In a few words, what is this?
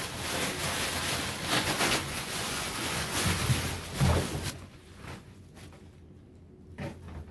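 plastic bag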